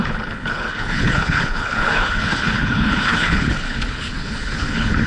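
Steady rumble of wind on the microphone, with a few short knocks.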